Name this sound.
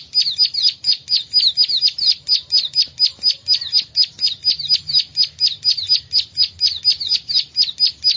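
prinia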